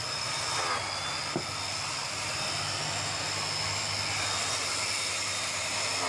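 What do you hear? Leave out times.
Handheld high-speed polisher running a yellow airway buffing wheel against an aluminum truck wheel in the aggressive cutting stage with brown rouge. A steady motor whine whose pitch wavers up and down, over the hiss of the buff on the metal.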